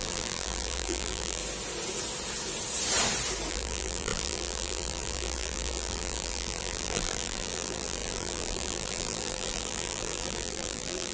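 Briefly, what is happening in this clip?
Flour-coated crab pieces deep-frying in a wok of hot oil.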